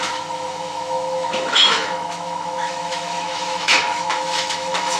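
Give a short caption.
Kitchen things being handled: a few short sharp knocks.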